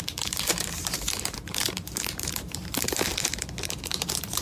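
Thin clear plastic protective sleeve crinkling as it is worked off a makeup brush's bristles and handled, an irregular run of small crackles.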